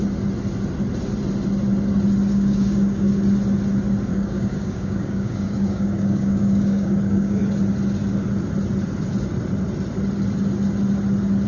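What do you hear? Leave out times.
Steady running noise of a passenger train heard from inside the carriage: an even rumble under a constant low drone.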